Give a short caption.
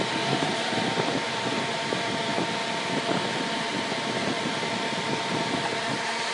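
Steady mechanical hum and hiss with a faint steady tone, like a room fan, under scattered soft rustling and handling noises of fabric being tucked and adjusted by hand.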